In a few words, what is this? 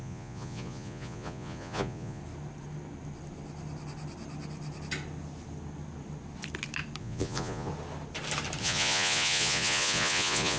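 tracing paper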